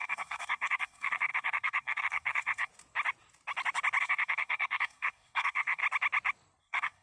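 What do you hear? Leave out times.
Animal calls.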